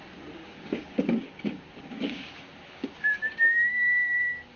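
A person whistling one long note that rises slightly and then holds, starting about two and a half seconds in. Before it there are a few knocks and rattles from motorcycle wiring and parts being handled, and a sharp click comes near the end.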